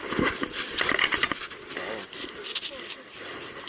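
Fishing reel being cranked while a steelhead is being played, close to the microphone. A quick run of clicks and knocks comes through the first second and a half, loudest a little after one second, followed by softer reel and handling noise.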